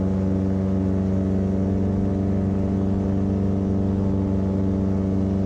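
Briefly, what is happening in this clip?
Paramotor engine and propeller running steadily in flight.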